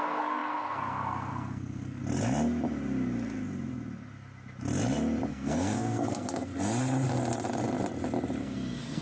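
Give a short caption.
Audi A5 engines with aftermarket exhausts being revved. First a 2010 A5 3.2 V6 with Spintech mufflers blips the throttle several times.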